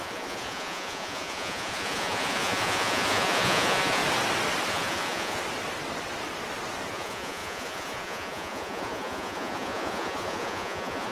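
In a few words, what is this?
water noise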